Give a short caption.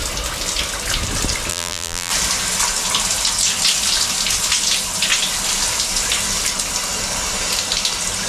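Overhead shower head spraying water in a steady hiss onto a cement floor.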